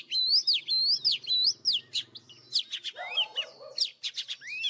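Oriental magpie-robins singing, labelled as a female and a young bird: a fast run of sharp, clear whistled notes that slur up and down, in quick bursts with short pauses. About three seconds in comes a brief harsher, rougher note.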